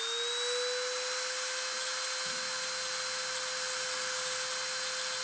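Dremel rotary tool spindle spinning up to 30,000 RPM, finishing its rise in pitch in the first half-second, then running as a steady high whine with a sterling silver wire held in its collet. A faint low hum joins about two and a half seconds in.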